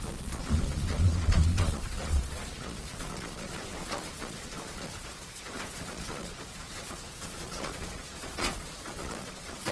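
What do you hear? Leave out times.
Steady rain with scattered drops ticking throughout.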